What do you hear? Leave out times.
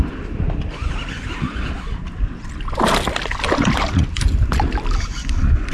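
Water splashing and sloshing around a kayak, with a few sharp knocks and clicks.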